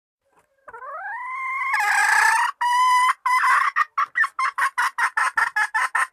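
Junglefowl hen's lure call: a drawn-out note rising in pitch, a couple of longer notes, then a run of short repeated clucks that quickens to about four a second. It is played to draw in wild junglefowl cocks.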